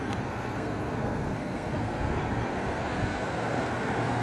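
Steady, low engine rumble of a small aircraft flying overhead, slowly growing louder as it approaches.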